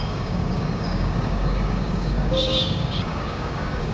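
Street traffic noise, steady and low, with a short, high vehicle horn toot about two and a half seconds in.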